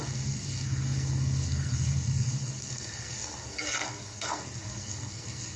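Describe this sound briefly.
Diced elephant foot yam sizzling in oil in a pan while a spatula stirs it.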